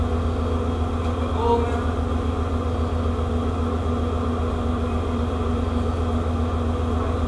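Steady low hum of a ship's onboard machinery, an unchanging drone with a fainter steady tone above it.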